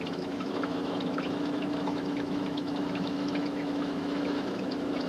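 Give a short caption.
A small boat's outboard motor running steadily, with water splashing and trickling along the hull.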